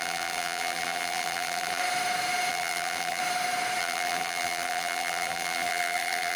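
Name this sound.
small electric fan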